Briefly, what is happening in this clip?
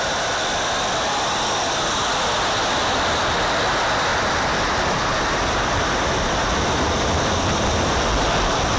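Four JetsMunt 160 model gas turbines of a 1/5-scale RC Avro Vulcan running at high power, heard from a camera on the airframe: a loud rush of jet noise and air with a high thin whine, growing through the takeoff run and climb.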